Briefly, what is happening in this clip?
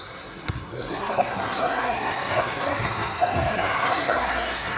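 Basketball game in a gymnasium: the ball bouncing, sneakers squeaking on the court, and players' and spectators' voices, all echoing in the large hall.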